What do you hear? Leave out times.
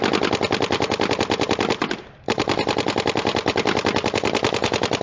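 Paintball marker firing.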